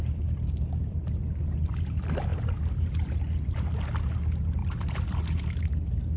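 Hooked redfish (red drum) splashing and thrashing at the water's surface as it is fought on a rod, a few sharp splashes over a steady low rumble.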